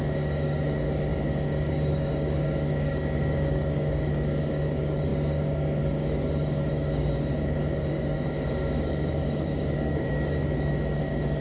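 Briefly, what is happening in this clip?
Steady drone of a C-2A Greyhound's twin turboprop engines and propellers heard inside the cockpit, a loud unchanging hum with a strong low tone, during a carrier landing approach.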